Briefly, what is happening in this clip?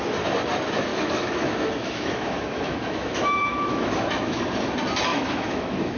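Freight cars (covered hoppers and centerbeam lumber flatcars) rolling past close by: steady rumble and clatter of steel wheels on the rails, with sharp clicks as wheels cross rail joints.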